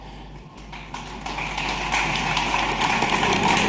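Small audience applauding. The clapping starts about a second in after a near-silent pause, then builds and carries on.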